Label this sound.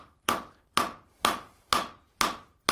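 blacksmith hammer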